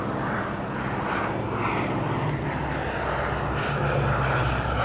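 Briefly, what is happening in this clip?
The de Havilland DH60X Moth biplane flying past, its 105 hp Cirrus Hermes II four-cylinder inline engine and propeller giving a steady drone that shifts slightly in pitch.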